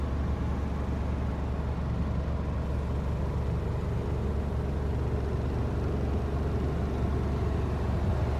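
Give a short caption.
UD Quon truck's GH11 diesel engine idling steadily.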